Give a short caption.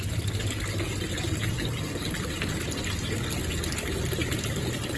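Water splashing and trickling steadily from a stone garden fountain, thin streams pouring from urn spouts into a basin below.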